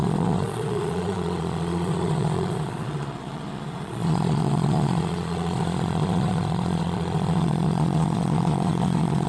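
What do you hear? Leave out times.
Tractor engine idling steadily with a low drone.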